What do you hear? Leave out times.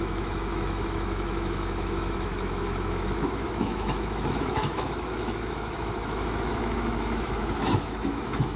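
Caterpillar E120B excavator's diesel engine running steadily while it digs, its note shifting now and then.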